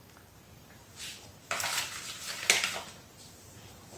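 Paper sheets from between cheese slices rustling and crinkling as the slices are peeled off and laid on bread, a brief rustle followed by about a second of crinkling with one sharper crackle near its end.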